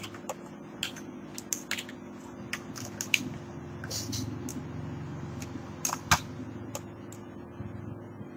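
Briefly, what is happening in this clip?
Irregular, scattered clicks from a computer keyboard and mouse, several close together in places, over a faint steady hum.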